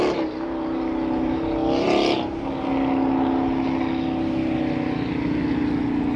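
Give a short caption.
V8 car with a full aftermarket performance exhaust driving by under throttle.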